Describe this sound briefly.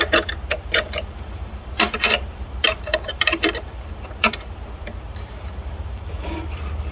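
Flat stamped steel wrench clicking and clinking against a bolt head as it is turned and reset, while the bolt through the Dobsonian telescope base is tightened.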